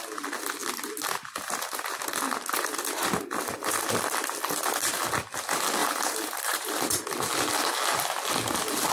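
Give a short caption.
A plastic mailer bag crinkling and crackling continuously as it is handled and pulled open by hand.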